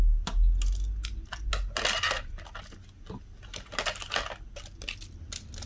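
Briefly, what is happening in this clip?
Small tools and parts being handled in work on a Xiaomi Redmi 8A smartphone: scattered clicks, taps and short scrapes.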